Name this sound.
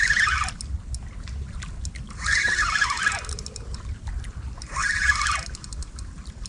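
animal call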